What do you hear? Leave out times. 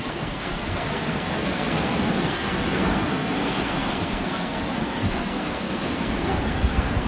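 Sea surf washing and breaking against a rocky cliff base, a steady rushing of water, with some wind on the microphone.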